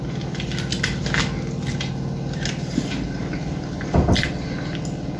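Close-miked chewing with the mouth closed: soft, wet mouth sounds and small clicks as a mouthful of food is chewed, with one brief louder sound about four seconds in.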